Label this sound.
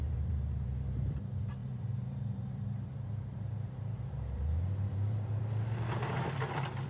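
dump truck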